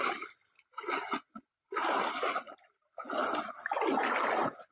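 Floodwater sloshing and splashing in about five short, irregular bursts, as a person wades through it.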